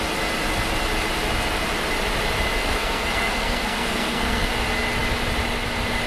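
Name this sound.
farm machinery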